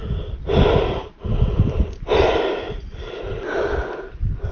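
A man breathing hard, three long breaths about a second and a half apart.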